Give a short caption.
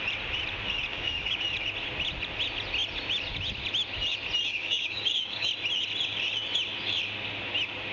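Ospreys calling: a continuous stream of rapid, high-pitched chirps, over a faint low steady hum.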